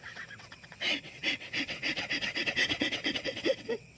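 A man's stifled, breathy laughter: quick panting gasps, about four or five a second, that start about a second in and cut off abruptly.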